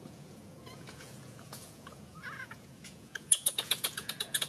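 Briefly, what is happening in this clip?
Baby macaque giving several short, high-pitched cries, some rising or wavering.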